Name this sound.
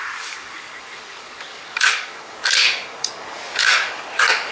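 rifle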